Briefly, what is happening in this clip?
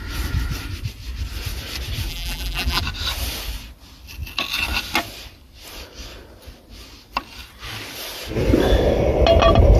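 Opinel folding knife slicing a tomato on a wooden chopping board: faint cutting.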